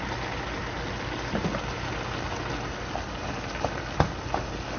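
Pot of chickpea and lentil soup bubbling at a simmer, with a few short clicks, the sharpest about four seconds in.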